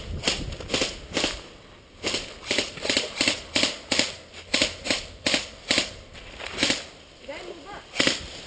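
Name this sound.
airsoft gun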